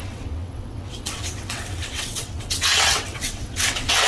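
Rustling and rubbing from gloved hands handling the bicycle's front end, in two short bursts about three seconds in and near the end, over a faint steady low hum.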